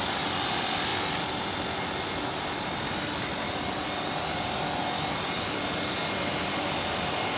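Skyartec Mosquito electric RC helicopter in flight: the steady whine of its motor and main rotor, with the pitch wavering slightly now and then.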